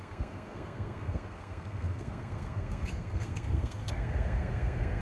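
Wind rushing past an open car window while the car drives along, with road noise and a heavy low rumble of wind buffeting the microphone. It grows a little louder partway through.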